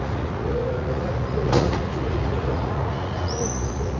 Impasse Guidotti, Nice, France - morning traffic & birds
The morning traffic and birds. The speech and thuds you can hear come from men setting up the vegetable stall across the road.